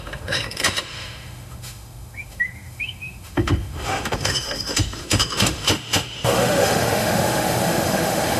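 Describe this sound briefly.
A new rear wheel bearing on a Suzuki Samurai axle being driven home with a length of pipe, metal on metal.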